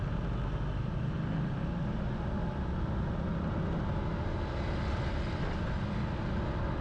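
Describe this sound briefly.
Motorcycle riding along at road speed, heard through an action camera's microphone: a steady, loud rush of wind with the engine running underneath. The engine's pitch rises and falls slightly a couple of times.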